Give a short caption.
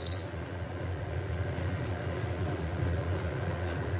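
Onions sizzling in hot oil as they are stirred in a pressure cooker.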